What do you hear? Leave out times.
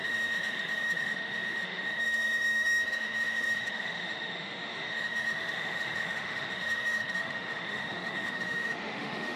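F-16 fighter jet engine noise.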